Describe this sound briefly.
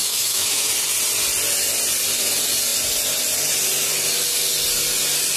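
StarQ W3 electric pressure washer running with a steady motor hum while its foam cannon sprays with a loud, continuous hiss.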